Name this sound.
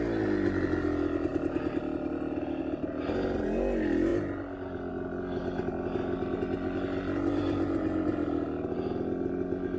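dirt bike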